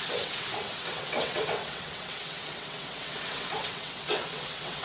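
Onion and tomato base for a fish curry frying in a kadai on a gas stove: a soft, steady sizzle, with a spatula scraping through it now and then as it is stirred.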